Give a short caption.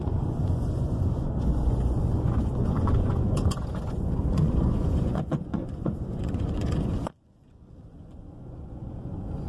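Low rumble of a pickup truck driving slowly over a dirt lease road, heard from inside the cab.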